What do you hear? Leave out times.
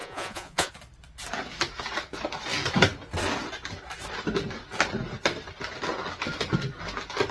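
Inflated 260 latex modelling balloons squeaking and rubbing against each other and against the hands as they are pressed and twisted into a flower: short, irregular squeaks and rustles.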